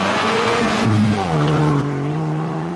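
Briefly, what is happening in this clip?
Hot hatchback's engine under hard acceleration out of a hairpin, its pitch rising and dropping with gear changes.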